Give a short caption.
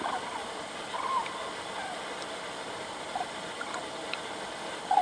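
A flock of migrating common cranes calling in the distance: faint, short trumpeting calls one after another.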